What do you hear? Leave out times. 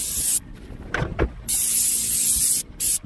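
Airless paint sprayer gun spraying undercoat onto a corrugated metal roof.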